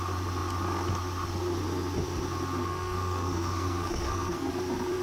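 Loud, steady low hum with hiss and a few faint steady higher tones, opening with a short pop.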